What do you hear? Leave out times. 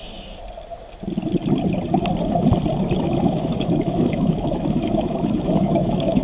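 Scuba diver breathing through a regulator underwater.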